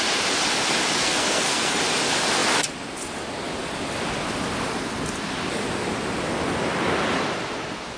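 Wind on the microphone mixed with ocean surf, a loud steady rush of noise. It drops sharply about two and a half seconds in, then swells up again and fades toward the end.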